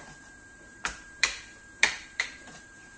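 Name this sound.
rolling pin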